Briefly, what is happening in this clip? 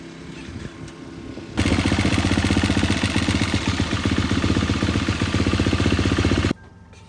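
High-pressure washer wand spraying water onto a mud-caked motocross bike, a steady hiss.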